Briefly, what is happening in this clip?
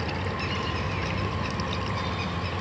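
Steady low outdoor rumble.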